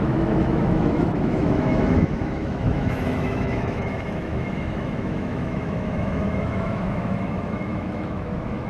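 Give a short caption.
Translohr rubber-tyred tram passing close by.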